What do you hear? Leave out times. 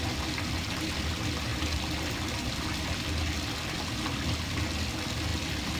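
Bathtub tap running steadily, its stream pouring into a tub of water covered in thick foam as the bath fills.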